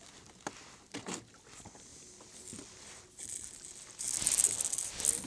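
Handling noise in a small fishing boat: a few light knocks and clicks, then about a second and a half of loud rustling hiss near the end.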